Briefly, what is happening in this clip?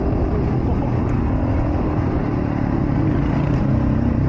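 Quad bike engine running while riding along a dirt trail, its pitch rising and falling with the throttle, over a constant rumble of engine and track noise.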